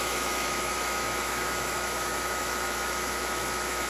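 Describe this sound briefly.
The engine of an Ariens Mammoth runs steadily, with a constant engine note, as its front plow blade pushes heavy wet snow.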